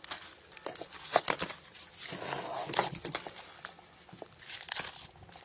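Irregular crunching steps on gravel, with scattered sharp clicks and knocks.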